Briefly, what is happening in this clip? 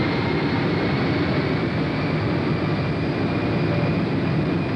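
Boeing 747 cabin noise from the jet engines: a steady rumble with a thin whine on top.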